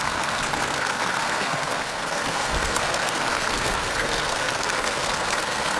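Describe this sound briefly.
Shallow thermal runoff water trickling and spilling over a small rock ledge in a steady babble with many fine drips.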